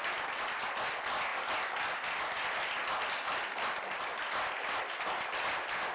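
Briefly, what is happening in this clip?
Audience applauding: many hands clapping together in a dense, steady run of applause that holds at an even level throughout.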